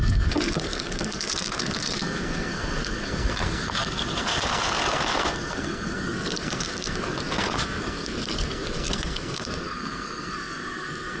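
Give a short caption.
Plastic packets of instant spicy noodles crinkling and tearing as they are opened and emptied into the tray, with a metal pot clanking as hot water is poured from it. After a sudden cut, a handful of sharp clicks from a lighter held at a charcoal chimney starter.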